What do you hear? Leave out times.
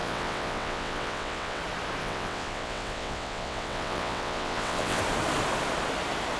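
Ocean surf as a background ambience.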